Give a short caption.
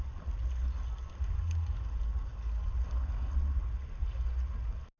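Low, uneven rumble aboard a small wooden fishing boat while a mesh net with fish is handled and hauled in.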